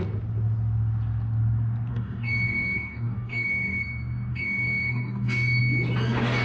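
Scissor lift's electric hydraulic pump motor humming steadily as the lift is tried out to see if it works. From about two seconds in, its motion alarm beeps about once a second.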